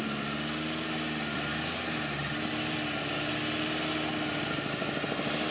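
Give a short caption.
Suzuki Samurai 4x4's engine running at low revs while crawling off-road, its pitch dipping and rising again and again as the throttle is worked.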